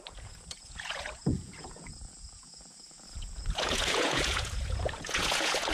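Handling noise on a plastic fishing kayak: a dull knock about one and a half seconds in, then a louder stretch of splashing and scuffling against the hull from about four seconds in.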